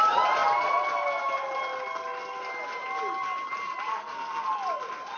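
Audience applauding and cheering, with long whoops rising over the clapping, some dropping away at their ends.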